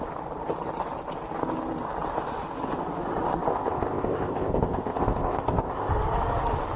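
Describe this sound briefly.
MagiCycle Cruiser Pro electric fat-tire bike riding over a rough dirt and gravel trail: a steady rushing of the tires on the loose ground, with wind on the handlebar camera's microphone.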